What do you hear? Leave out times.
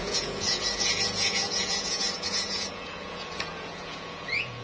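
Steel wire brush scrubbing across a freshly welded steel pipe joint in quick scratchy back-and-forth strokes, cleaning the weld bead.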